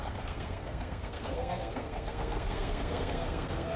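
Domestic pigeons cooing, a few low calls over a steady low rumble.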